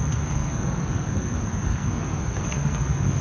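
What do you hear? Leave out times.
Steady high-pitched insect chirring over a low background rumble.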